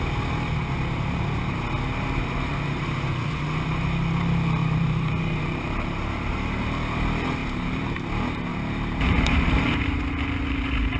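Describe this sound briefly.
Side-by-side UTV engine running under load, its pitch rising and falling with the throttle as it drives through shallow water and up a dirt trail.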